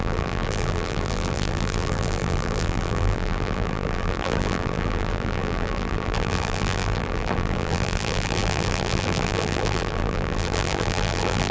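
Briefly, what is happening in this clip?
Hard plastic toy kitchen pieces being handled and moved on a foam play mat: rubbing and scraping of plastic.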